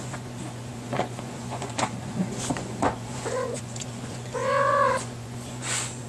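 A tabby kitten gives one short, high mew about four and a half seconds in, with a fainter brief chirp a second before. Scattered soft taps and one sharp click about two and a half seconds in come from its play on the couch.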